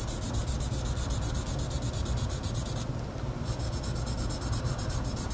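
Sharpie marker scribbling on paper, quick back-and-forth strokes about six a second while filling in a thick black line. The strokes break off for about half a second just past the middle, then resume.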